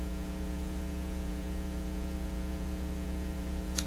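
Steady low electrical mains hum in the recording, unchanging throughout, with no other sound over it.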